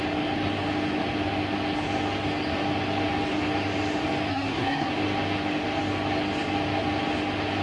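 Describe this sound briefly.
Hoover DXOA69HC3B front-loading washing machine running mid-cycle: a steady motor hum with a low, evenly pulsing throb.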